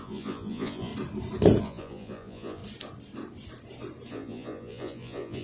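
Practice balisong flipped in the hand, its metal handles clicking and clacking against each other at irregular moments, with a heavier knock a little under one and a half seconds in.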